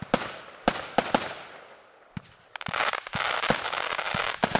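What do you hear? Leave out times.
Zeus Fireworks 'Matrix' single-ignition firework cake firing: a rapid, uneven string of sharp shots and bursts.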